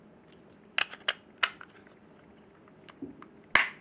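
Hard plastic clicks and taps as a VIOFO A119 dash cam and its plastic wedge windshield mount are handled and fitted together: three sharp clicks about a second in, a duller knock past three seconds, and the loudest click near the end.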